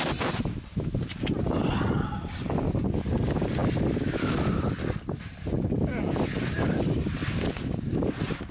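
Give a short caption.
Rustling and scraping of clothing and gear against rock as a person shifts about in a tight cave crawlway, mixed with wind buffeting the microphone from the steady breeze through the cave. The noise is rough and continuous.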